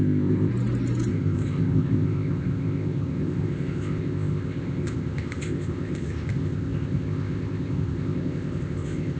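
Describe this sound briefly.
Steady low machine hum with a strong deep tone that does not change.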